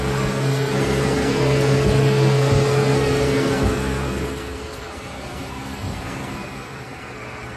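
Plastic box fan running, a steady rush of air over a low motor hum, loud close to the grille. About four and a half seconds in it falls to a quieter, steadier air noise.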